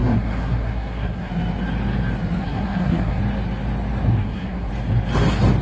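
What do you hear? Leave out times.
Kalmar reach stacker's diesel engine running steadily while the spreader is worked onto a container.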